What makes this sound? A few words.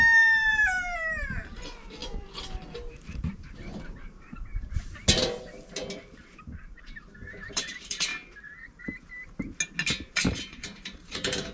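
rooster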